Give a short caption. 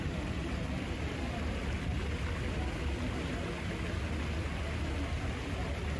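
Steady rain falling, an even hiss, over a low background rumble, with voices faintly murmuring.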